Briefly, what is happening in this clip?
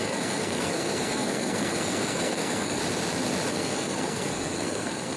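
Bunsen burner being lit.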